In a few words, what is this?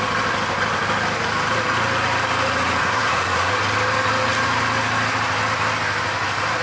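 motorcycle engine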